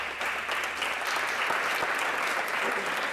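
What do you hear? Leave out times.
Audience applauding.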